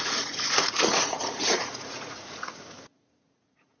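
Plastic cling film crinkling as a film-covered glass dish is handled, stopping abruptly about three seconds in.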